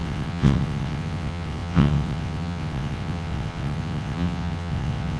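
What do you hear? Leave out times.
Heavy diesel engines of an off-road dump truck and a hydraulic excavator running steadily in a deep drone.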